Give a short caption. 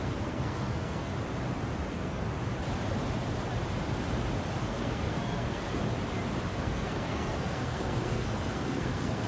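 Fast river water rushing and cascading over boulders, a steady whitewater rush with no break.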